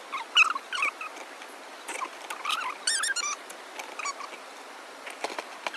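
Small animal's high, squeaky chirps, coming irregularly, with a quick trill about two and a half seconds in.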